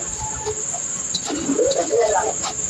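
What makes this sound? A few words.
chicken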